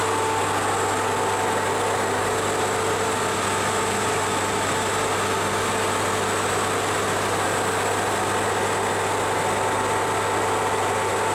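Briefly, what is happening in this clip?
Steady, loud hum and whir of a series 461 electric locomotive's machine room, with its cooling fan motors running.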